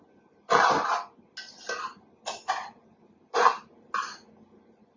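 A spoon stirring and scraping through pasta in a metal pot: about six short scraping sounds at uneven intervals, the loudest about a second in.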